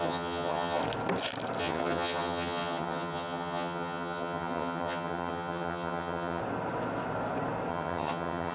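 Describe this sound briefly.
Handling noise of small objects moved close to the microphone.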